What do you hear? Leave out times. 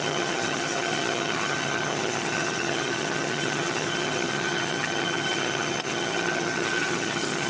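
Fire engine's pump and motor running steadily under load to supply the hoses, a constant drone with a high whine.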